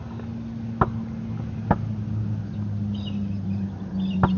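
A basketball bounced on hard ground: single sharp thuds, three about a second apart and one more after a longer pause, over a low steady hum that grows louder near the end.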